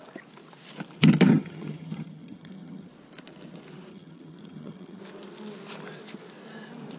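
Honey bees buzzing in a steady hum, agitated because their hive was opened without smoke. About a second in there is a short, loud knock.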